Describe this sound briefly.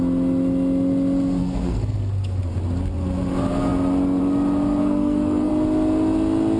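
2011 VW Golf VI R's turbocharged 2.0-litre four-cylinder engine under hard acceleration, heard from inside the cabin with road and tyre noise. Its pitch rises steadily in long pulls and drops sharply several times as it changes gear and lifts off for corners.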